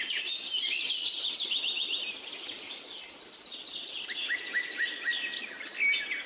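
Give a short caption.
Small songbirds chirping and trilling in a busy, overlapping chorus of high, quick notes.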